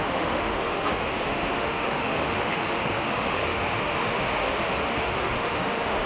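Steady rush of a fast, flood-swollen river running high over its banks.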